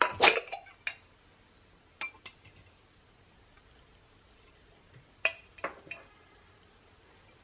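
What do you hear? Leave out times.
Drinking glasses clinking as they are handled and tapped with a spoon.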